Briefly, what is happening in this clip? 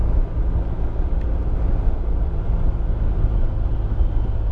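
Motorcycle engine running while riding, its pitch rising and falling several times with changes in speed, over a steady low rumble.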